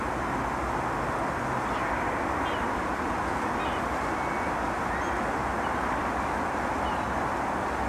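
Steady outdoor background rush at an even level, with faint, short high bird chirps every second or two.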